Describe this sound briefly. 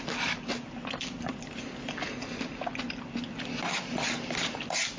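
Close-miked eating of rice porridge: chewing and wet mouth sounds, with irregular clicks and scrapes of a plastic spoon and chopsticks against plastic takeout containers. A faint steady hum runs underneath.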